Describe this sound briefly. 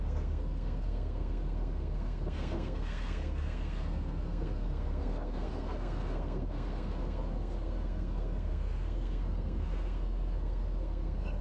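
Cummins HBI-600 naturally aspirated six-cylinder diesel of a 1949 General Electric diesel-electric locomotive running steadily, a deep, even engine sound with faint clicks over it.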